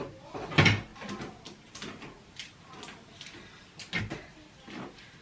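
Plastic jars of body scrub being handled and set down on a metal wire shelf rack, giving a series of knocks and clatters, the loudest about half a second in.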